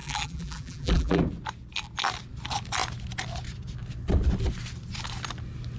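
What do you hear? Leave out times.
Handling noise from gloved hands fitting a bolt and washers through a Timbren rubber bump stop and spacer: scattered small clicks and scrapes of metal against rubber and plastic.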